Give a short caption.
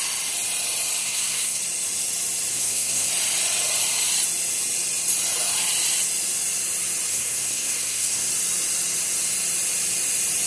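2x72 belt grinder with a coarse 36-grit belt grinding the bevels of a leaf-spring steel knife blade: a steady abrasive hiss over the machine's steady hum.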